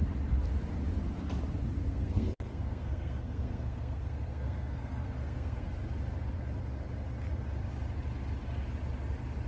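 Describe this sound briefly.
Class 37 diesel locomotive's English Electric V12 engine idling: a steady low rumble, with people talking on the platform.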